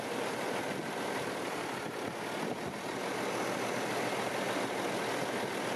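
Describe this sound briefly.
Diesel engine of a 2008 Volvo VNM42T day cab tractor idling steadily.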